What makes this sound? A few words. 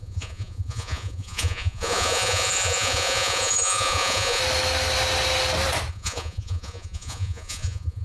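power drill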